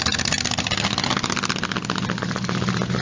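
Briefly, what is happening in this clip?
Vintage altered drag car's engine running hard and loud with rapid exhaust pulses as the car spins its rear tyres on dirt in a burnout.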